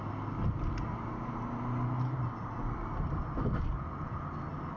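Car engine and road noise, heard from inside the moving car's cabin: a steady low hum with a faint engine tone that rises and falls slightly.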